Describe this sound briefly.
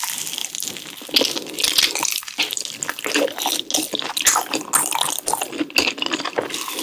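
Close-miked eating sounds: a run of crisp bites and crackling crunches through a chocolate-coated ice cream bar and a macaron ice cream sandwich.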